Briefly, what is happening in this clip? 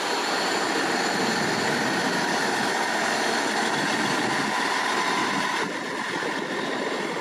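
Diesel multiple units at a station.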